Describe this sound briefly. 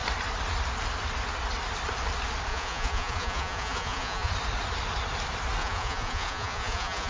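Steady rain falling: an even hiss with a low rumble underneath, unchanging throughout.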